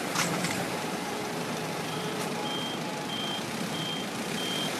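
Yale forklift's reversing alarm beeping evenly, about one and a half high beeps a second, starting about two seconds in, over a steady vehicle hum, with a brief clatter a little under half a second in.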